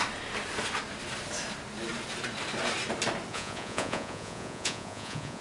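Loose sheets of paper artwork rustling as they are handed over and leafed through, with sharp crackles of paper now and then.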